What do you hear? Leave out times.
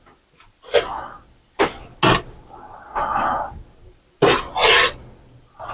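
Cookware knocking and clinking, about seven sharp knocks at uneven intervals with short scrapes between, as cooked potatoes and carrots are lifted out of a roasting pan into another pot.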